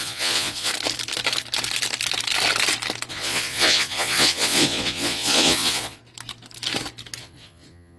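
Clear plastic wrapper crinkling and tearing as it is pulled off a stack of trading cards, dense crackling that stops about five and a half seconds in. A few light clicks follow as the cards are handled.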